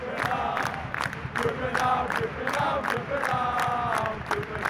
Ultras from football club FC Copenhagen supports their team in a 5-1 defeat against FC Midtjylland